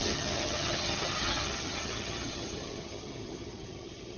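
Railhead treatment train passing with a Class 66 diesel locomotive: the hiss of its high-pressure water jets blasting the railheads over the low running of the locomotive's two-stroke V12 diesel engine. The sound fades away steadily from about one and a half seconds in as the train pulls away.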